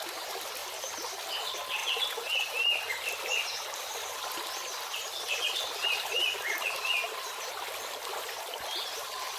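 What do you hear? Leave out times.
Shallow forest stream babbling steadily over stones.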